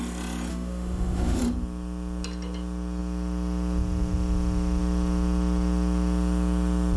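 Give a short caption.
Wood lathe running with a steady electric hum, with two long stretches of rough, intermittent scraping and knocking noise over it.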